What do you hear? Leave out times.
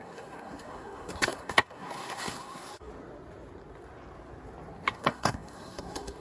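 Skateboards rolling on concrete, with sharp clacks of tails and wheels hitting the concrete manual pad and the ground, about a dozen scattered through, several in quick pairs.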